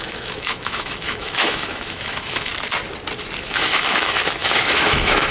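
Tissue paper crinkling and rustling as it is unwrapped from a bath bomb by hand, with two sharp crackles about one and a half and three seconds in, then denser rustling near the end.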